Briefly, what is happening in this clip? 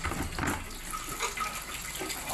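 Kitchen tap running into a stainless-steel sink as peeled cassava pieces are rinsed by hand, with occasional knocks as pieces are handled and dropped into a bowl. Two drawn-out calls sound in the background.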